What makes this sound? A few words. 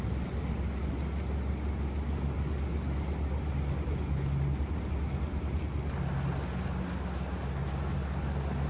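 outboard motor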